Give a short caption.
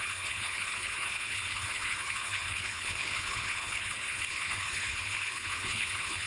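Steady wind rush on the microphone and road noise of a Kawasaki ZX-6R sport bike cruising at freeway speed, with the bike's inline-four engine a faint steady hum underneath.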